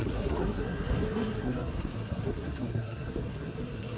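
Motorcycle riding with wind rushing over the microphone; the engine's steady note gives way to a rougher, quieter rumble and the overall level eases down as the bike slows.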